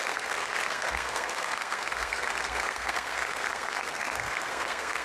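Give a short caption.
A large seated audience applauding steadily, with many hands clapping at once.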